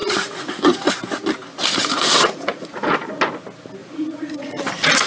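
Handling noises: light taps and clicks, and a paper sheet rustling briefly about one and a half seconds in as it is picked up.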